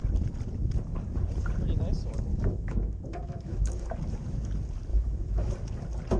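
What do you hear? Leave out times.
Wind on the camera microphone as a steady low rumble, over choppy waves splashing against the hull of a small boat, with scattered knocks.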